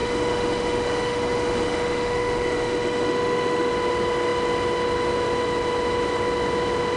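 Steady cabin noise inside an HH-60G Pave Hawk helicopter in flight: a constant rushing with a steady whine of several high pitched tones over it.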